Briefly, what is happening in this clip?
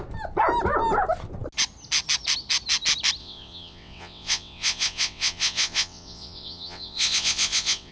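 A run of animal calls.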